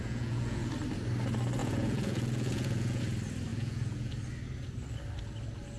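A motor vehicle's engine running close by with a steady low hum, growing louder over the first two seconds and then slowly fading as it passes.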